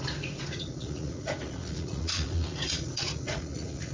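Soaked lentils being added into a stainless-steel mixer-grinder jar: a few light clicks and taps against the steel, about five in the last two and a half seconds.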